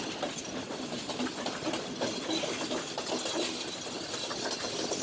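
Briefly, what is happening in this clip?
Passenger train running, heard from an open window of one of its carriages: a steady noise of the moving carriages, with the wheels clacking over the rails now and then.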